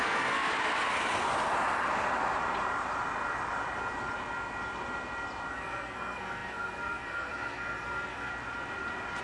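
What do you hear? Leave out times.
Passing vehicles.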